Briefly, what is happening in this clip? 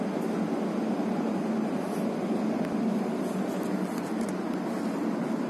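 Steady, even room noise with no words, with faint scattered clicks throughout.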